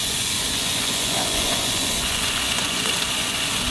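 Bacon strips sizzling in a hot cast-iron skillet as more raw strips are laid in. It is a steady hiss with a few faint crackles.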